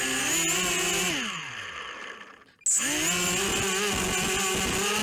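Brushless motors of a ZMR180 racing quadcopter whining with several close pitches as they spin up, then winding down with a falling pitch about one and a half seconds in. A moment of quiet follows before they spin up sharply again and hold steady.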